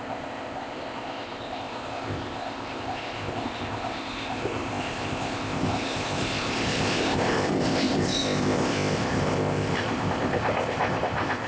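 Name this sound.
freight train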